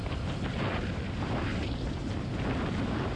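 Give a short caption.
Outboard motor running at speed on an aluminum bass boat, with water rushing along the hull and heavy wind buffeting the microphone in gusts over a steady low engine hum.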